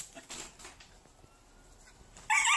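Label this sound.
dog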